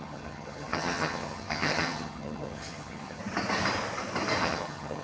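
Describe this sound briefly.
Norfolk Southern autorack freight train rolling past, steel wheels clacking over the rail joints in a long run of knocks under a steady rumble.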